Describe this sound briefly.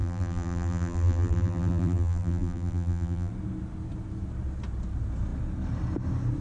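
Volvo FM 340 truck's diesel engine running under way, heard inside the cab.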